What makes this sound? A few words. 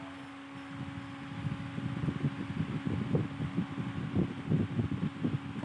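air rush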